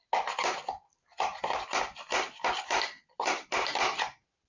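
A kitchen scissors blade being drawn along a sharpening rod to sharpen it: about ten quick metal scraping strokes, stopping about four seconds in.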